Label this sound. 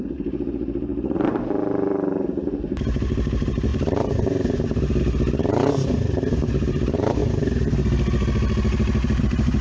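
motorcycle exhaust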